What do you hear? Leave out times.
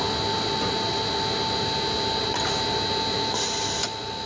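Plastic-pellet dryer and blender running: a steady machine hum with a high whine.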